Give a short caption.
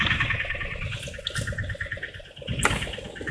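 Large saltwater spinning reel being cranked under load while playing a hooked fish, its gears giving a fast, even ticking whirr, with a few sharp knocks against the rod and boat.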